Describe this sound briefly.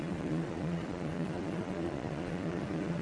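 A 500 Series Shinkansen pulls out along the platform with a steady electrical hum.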